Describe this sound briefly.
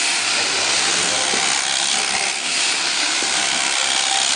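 Electric alpaca-shearing handpiece running steadily as it clips through dense black alpaca fleece.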